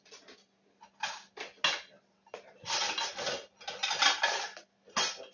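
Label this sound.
kitchen utensils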